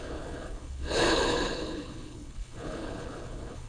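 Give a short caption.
A woman breathing audibly while holding a yoga pose.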